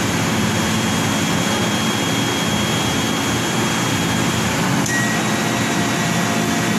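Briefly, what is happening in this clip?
Laser cutting machine running as its head cuts a cardboard sheet: a steady fan-like rushing noise with a low hum.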